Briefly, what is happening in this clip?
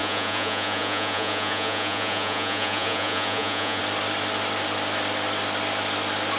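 Aquarium water pump running: a steady hum over the even rush of circulating water.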